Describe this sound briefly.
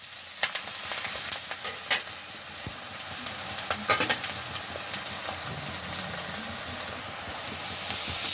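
Chopped onions and green chillies sizzling in hot oil in an iron kadai, with a steel spatula scraping and clicking against the pan as it stirs.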